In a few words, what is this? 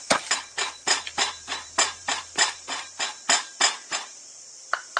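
mortar and pestle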